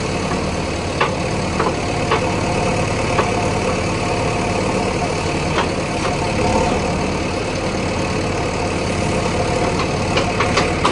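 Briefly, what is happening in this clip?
Heavy diesel engine running steadily at low revs.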